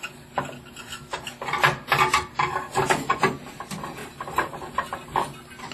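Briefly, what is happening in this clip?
Irregular small clicks, taps and rattles of plastic and metal as the heatsink and its plastic fan shroud are handled and seated inside a Dell OptiPlex 380 desktop case.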